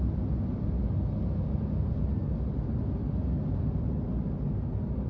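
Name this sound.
rumble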